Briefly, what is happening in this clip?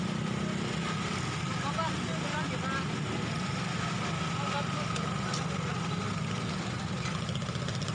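A steady low rumble, like engines or road traffic, runs throughout with indistinct voices of people talking under it.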